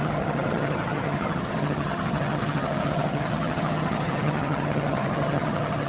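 Small go-kart engines running steadily as karts circle the track.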